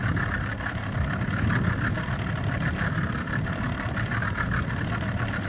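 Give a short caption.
Outboard motor running steadily at trolling speed, with water and wind noise underneath.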